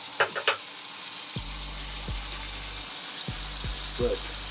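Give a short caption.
Ribeye steak frying in hot oil in a pan: a steady sizzling hiss.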